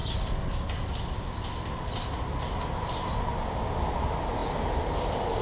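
Steady low outdoor rumble, with short high bird chirps repeating every second or so.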